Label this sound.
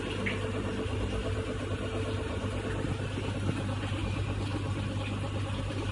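motor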